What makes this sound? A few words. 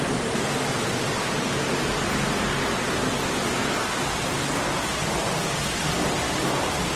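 pressure washer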